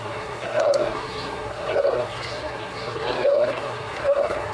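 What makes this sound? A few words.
dog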